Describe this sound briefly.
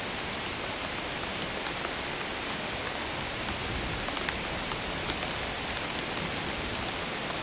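Metal spoon stirring a thin brown liquid in a plastic bowl: faint, steady swishing with many small scattered ticks.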